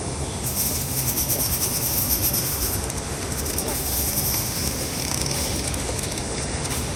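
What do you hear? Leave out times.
Outdoor ambience at a trout fishing pond: a steady low rumble.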